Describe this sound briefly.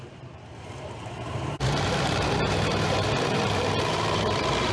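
Monster truck engines revving hard.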